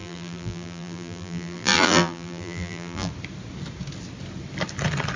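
A short metallic clatter about one and a half seconds in, as a bread knife is set down on the cutting board. Near the end come soft scattered rustles and taps as slices of crusty homemade bread are handled.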